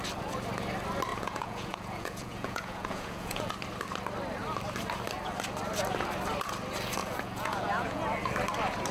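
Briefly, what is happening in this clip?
Pickleball paddles hitting the hard plastic ball, sharp pops at irregular intervals, over background chatter of spectators and a steady low hum.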